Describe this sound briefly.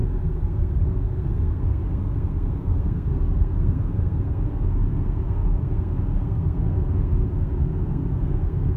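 Tyre and road noise heard inside the cabin of an electric Tesla Model X moving slowly in traffic: a steady low rumble with no engine note.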